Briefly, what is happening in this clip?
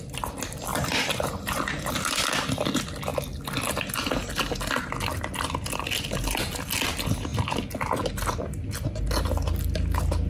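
A pit bull chewing a raw chicken foot.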